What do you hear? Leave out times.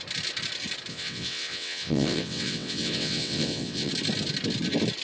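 Bicycle tyres rolling over the wooden plank deck of a bridge.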